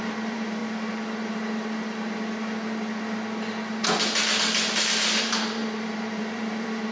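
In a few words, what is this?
welder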